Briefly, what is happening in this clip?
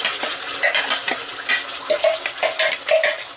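Thick broccoli-and-cheese sauce poured from a blender jug into a hot, oiled non-stick pot, sizzling. Repeated short scrapes and knocks are heard as the jug is emptied and the sauce is worked in the pan.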